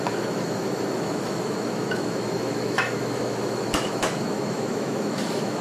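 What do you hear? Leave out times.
Steady machine drone with a thin high whine running under everything.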